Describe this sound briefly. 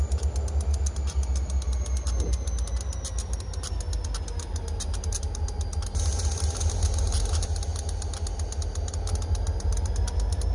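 Diesel freight locomotive running at low speed: a steady low engine rumble with a faint whine that slowly wavers up and down in pitch, and an occasional light knock.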